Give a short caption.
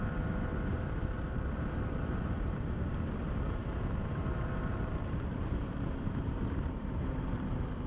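Yamaha R15 V4's single-cylinder engine cruising on the highway, its note drifting slowly up and down, under heavy wind rush on the microphone.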